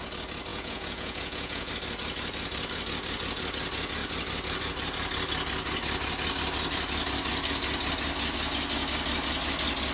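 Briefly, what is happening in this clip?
1967 Corvair's rebuilt 140 hp air-cooled flat-six running as the car drives up and pulls in close.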